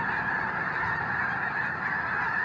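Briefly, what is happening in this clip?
A huge flock of snow geese calling all at once.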